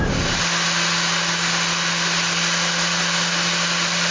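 Electric disc sander spinning freely: a steady whirring hiss over a low motor hum, setting in about half a second in and holding even.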